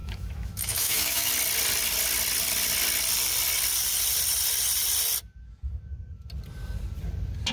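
Milwaukee cordless ratchet running steadily for about four and a half seconds, spinning out the alternator's mounting bolt while a wrench holds the nut, then stopping suddenly. A couple of light metal knocks follow.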